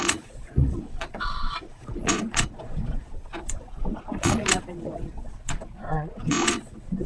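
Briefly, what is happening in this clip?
A fishing reel being cranked to bring in a hooked fish, with scattered clicks and knocks, and brief low voices now and then.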